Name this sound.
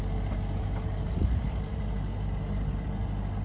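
diesel locomotive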